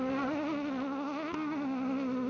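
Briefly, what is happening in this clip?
Off-road rally car's high-revving engine labouring up a steep slope.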